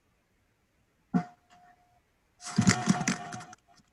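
Glitching audio over a video call with an unstable connection: a sharp click a little over a second in, then about a second of crackly, garbled noise, with a thin steady tone under each glitch.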